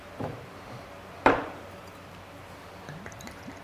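Green glass soju bottle being handled and poured into a small shot glass. One sharp knock about one and a half seconds in, then faint clinks near the end.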